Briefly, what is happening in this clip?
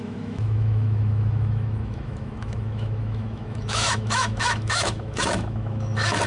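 Cordless drill boring pilot holes into a wooden gate post in several short bursts.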